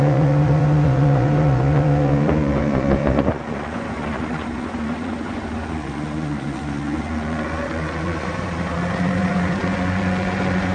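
Outboard motor of an inflatable dinghy running under way, with a steady engine note. About three and a half seconds in it throttles back with a click, then the note slowly climbs as it speeds up again.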